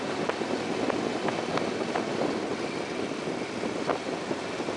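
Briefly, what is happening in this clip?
Motorcycle riding in traffic.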